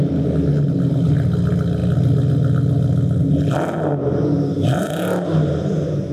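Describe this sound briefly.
BMW X5 4.4i V8 idling steadily just after start-up, its exhaust note loud and unmuffled through a muffler delete, on a car that no longer has all its catalytic converters.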